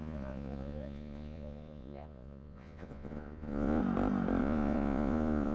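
Bajaj Pulsar NS 200's single-cylinder engine running under way. It eases off around two seconds in, then the throttle opens about four seconds in and the engine pulls noticeably louder.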